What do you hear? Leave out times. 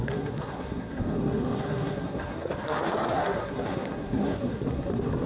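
Wind rushing over a helmet-mounted camera's microphone during a downhill ski run, mixed with the hiss of skis sliding on soft, ungroomed corn snow.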